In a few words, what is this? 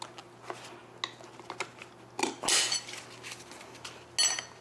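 tire lever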